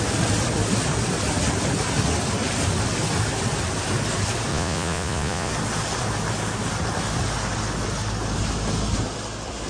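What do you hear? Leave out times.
Wind rushing over the microphone with a steady low engine hum underneath, as heard while riding in a moving vehicle.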